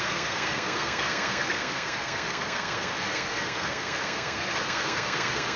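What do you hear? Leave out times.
Heavy rain pouring down steadily, an even rushing hiss.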